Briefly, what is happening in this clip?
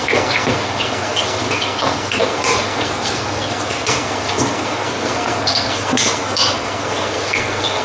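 Food crackling and sizzling in a frying pan, a steady hiss dotted with small pops, together with soft wet squishing from a mixture being kneaded by hand in a stainless steel bowl.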